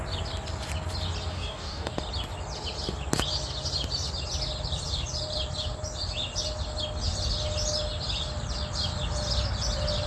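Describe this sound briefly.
A Federal Signal 2001-SRNB outdoor warning siren winding down after sounding for a severe thunderstorm warning.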